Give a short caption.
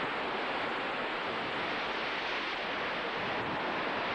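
Sea surf washing and rushing, swelling and ebbing.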